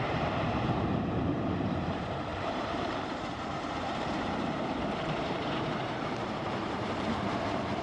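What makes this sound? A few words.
roller coaster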